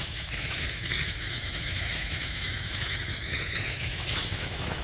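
Dry fallen leaves rustling and crackling as they are trodden, with a low steady rumble underneath.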